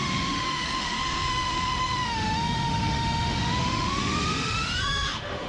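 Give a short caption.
GEPRC Cinelog35 FPV cinewhoop's motors and ducted propellers whining in flight, a steady high pitch that wavers up and down with the throttle.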